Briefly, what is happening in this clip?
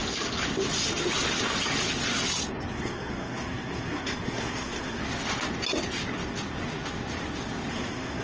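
Kitchen handling sounds.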